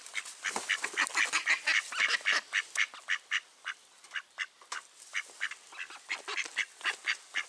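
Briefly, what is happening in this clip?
A live decoy hen duck, a brown mallard-type hen, quacking loudly as she is handled.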